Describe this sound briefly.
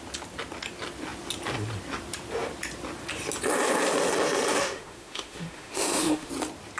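Kalguksu noodles being slurped loudly from a bowl.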